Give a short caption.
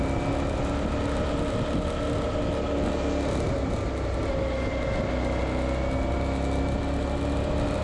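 Suzuki V-Strom 650's V-twin engine running under way, its note rising and falling with throttle and gears over a steady rushing noise.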